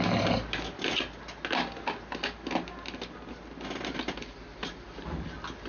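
Screwdriver unscrewing screws from the plastic base of an electric citrus juicer: irregular sharp clicks of the metal bit in the screw heads, with light scraping and rustling as the plastic housing is handled. The loudest clicks come about one and a half seconds in.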